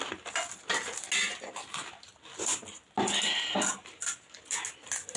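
Stainless steel plates and bowls clinking and knocking on a table, with eating sounds of pani puri: a run of short clicks, louder for a moment a little past halfway.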